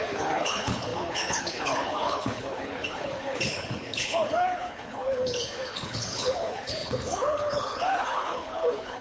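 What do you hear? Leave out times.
Basketball being dribbled on a hardwood gym floor, with players' and spectators' voices echoing through a large gym.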